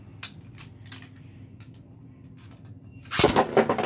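Spinning Beyblade tops in a plastic stadium: faint scattered ticks at first, then from about three seconds in a loud, rapid clatter as the tops collide and knock against each other.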